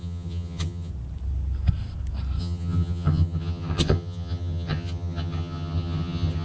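Steady wind rumble on the microphone, with scattered sharp clicks and crackles from the small stick fire burning in the aluminium-can stove; the loudest click comes a little past halfway.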